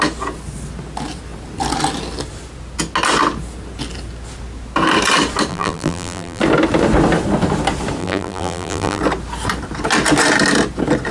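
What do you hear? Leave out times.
Plastic clicking, rattling and scraping from a hand working a toy garbage truck's rear loader and small plastic bins, in irregular spells with brief pauses between them.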